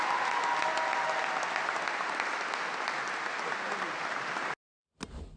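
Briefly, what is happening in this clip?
Audience applauding.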